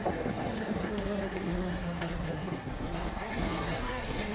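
Scania N113CRB bus heard from inside the saloon while under way: its DSC11 engine drones under a steady road and tyre rumble, with a few rattles from the fittings and a thin steady whine.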